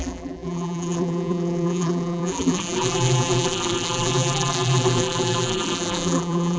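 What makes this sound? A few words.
chainsaw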